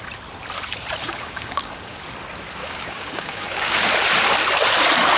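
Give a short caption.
Small lake waves washing in over a pebble shore.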